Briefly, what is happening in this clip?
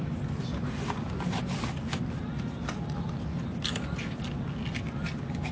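Scattered small clicks, taps and rustles of makeup packaging being handled, over a steady low hum.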